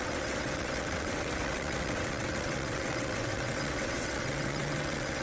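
Nissan Patrol turbo-diesel engine idling steadily with the bonnet open, with a brief faint hiss about four seconds in.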